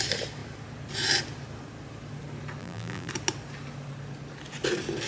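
Glued wooden dowel walls of a small log-cabin incense holder being handled and set on a wooden base: light wooden knocks, clicks and scraping in a few short bursts, the loudest cluster near the end, over a steady low hum.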